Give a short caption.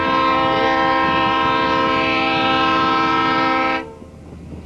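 Diesel freight locomotive's multi-chime air horn sounding for a grade crossing: a long blast, a short one and another long one, the last lower in pitch as the locomotives pass. Under the horn is the engines' rumble, and after it the wheels clack and rattle as the train rolls by.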